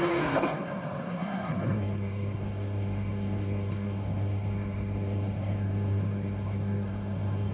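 Mechmate CNC router running with a steady low hum. A loud ringing tone with a high hiss stops about half a second in, and the hum holds after that with no cutting noise on top.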